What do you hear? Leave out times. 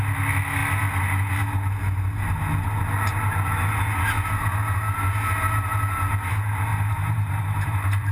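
Abarth 500 Assetto Corse's turbocharged 1.4-litre four-cylinder engine running hard under race load, heard from inside the stripped cabin, loud and steady with a few brief dips.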